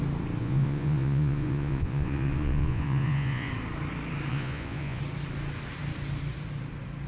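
Outdoor street background: road traffic running steadily under a continuous low hum, with a single sharp knock about one and a half seconds in.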